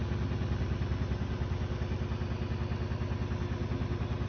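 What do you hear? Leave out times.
Richpeace automatic perforation and sewing machine running, its needle head stroking in a rapid even rhythm over a steady hum.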